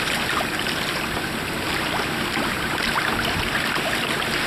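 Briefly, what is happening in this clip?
Water rushing and splashing along the hull of a sailing kayak moving through chop, with wind noise over it.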